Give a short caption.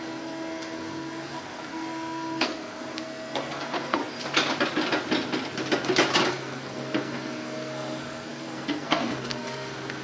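Hitachi hydraulic excavator's diesel engine running steadily while the boom and bucket move, its note shifting a couple of times. A cluster of sharp clattering knocks.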